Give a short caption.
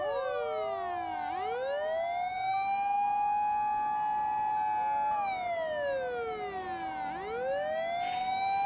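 Fire engine sirens wailing.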